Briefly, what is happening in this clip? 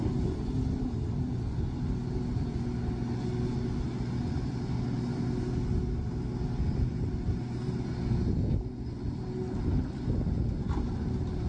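Diesel engines of a tracked excavator and a dump truck running steadily.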